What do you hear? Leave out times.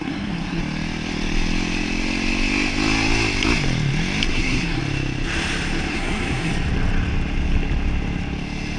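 Single-cylinder four-stroke off-road engine, heard close up from the rider's own machine.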